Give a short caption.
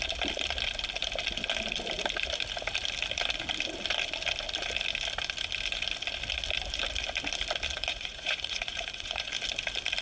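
Underwater ambience heard through a submerged camera: a steady water hiss peppered with dense, fine crackling clicks throughout.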